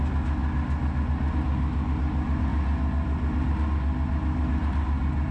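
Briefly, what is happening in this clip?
County tractor's diesel engine running steadily, heard from inside the cab, with a strong low hum.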